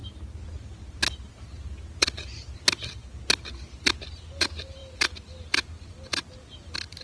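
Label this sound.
flint on wood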